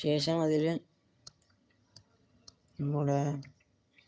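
A man's voice speaking two short phrases, with a few faint, sparse light clicks in the gap between them.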